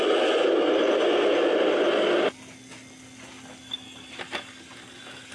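Radio-controlled toy tank running with a loud, steady mechanical whir that cuts off suddenly about two and a half seconds in. After that only a faint steady hum with a few light clicks remains.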